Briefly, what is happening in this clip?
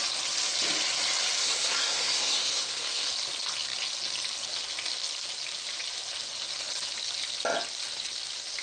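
Yogurt-marinated chicken sizzling in hot oil in a stainless steel pot while a steel spoon stirs it, with a few sharp clinks of the spoon against the pot.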